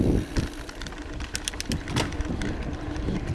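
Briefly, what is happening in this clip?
Mountain bike rolling along a dirt singletrack, heard from a camera mounted on the bike: tyre rumble and wind on the microphone, with rattles and knocks from the bike over bumps.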